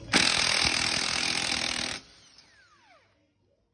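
Milwaukee cordless impact wrench running on a wheel lug nut for about two seconds to loosen it. It is loud while running, then the motor winds down with a falling whine.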